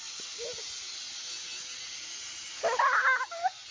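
A steady hiss throughout, with a short, loud vocal outburst like a shout about three seconds in.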